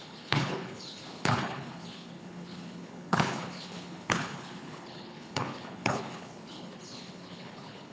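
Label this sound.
basketball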